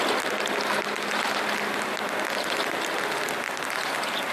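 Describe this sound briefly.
River water trickling and splashing around wading legs: a steady hiss dotted with many small, irregular sharp splashes.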